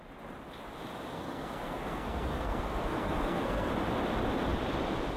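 Surf breaking and washing up a pebble beach, the rush of water swelling over the first few seconds and easing slightly near the end, with wind rumbling on the microphone.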